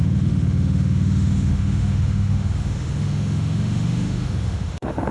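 A loud, steady low engine drone that starts abruptly and cuts off just before the end.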